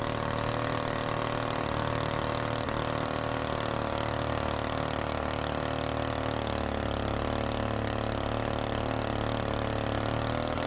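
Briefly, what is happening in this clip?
Predator 212 single-cylinder four-stroke engine on a mud motor kit, running steadily at speed as it drives a 10-foot jon boat.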